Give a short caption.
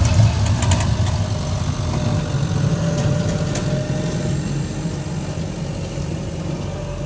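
Tracked snow groomer's engine running with a low, steady rumble.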